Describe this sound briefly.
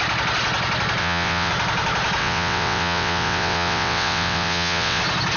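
Diesel engine of a small crawler-mounted hydraulic drilling rig running steadily: a loud, rapid chugging, with a higher whine above it that changes pitch a few times.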